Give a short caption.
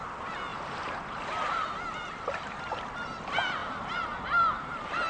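A flock of birds calling, many short arched calls overlapping and repeating over a faint steady hiss.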